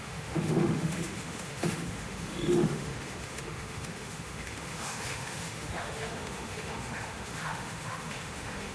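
Flow wrap packing machine running with a steady noisy hiss as it wraps vegetable bundles in plastic film.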